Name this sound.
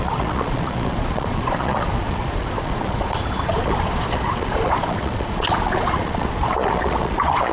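paddling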